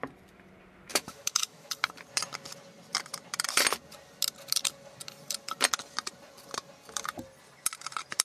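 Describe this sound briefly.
Small metal hardware clinking and rattling in the hands as V-wheels, screws and spacers are fitted to a plywood plate.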